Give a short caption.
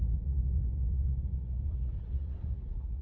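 Steady low rumble of a Toyota car's engine and tyre noise heard from inside the cabin while driving on a snow- and slush-covered road.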